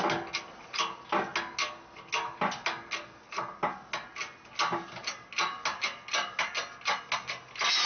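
20-ton hydraulic shop press being pumped by hand, a sharp metallic clack about three times a second, as its ram forces the crank pin out of a Yamaha XS650 crankshaft flywheel. About seven and a half seconds in, the flywheel half breaks free off the pin with a loud sudden crack and clatter.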